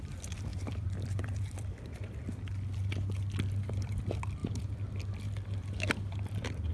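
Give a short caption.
Dogs chewing raw salmon heads: wet, irregular chewing with scattered sharp cracks and crunches of fish bone and cartilage.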